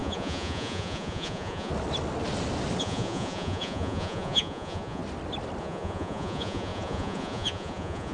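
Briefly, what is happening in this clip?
North American river otters chirping.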